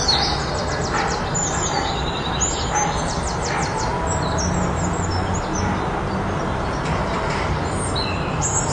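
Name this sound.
bird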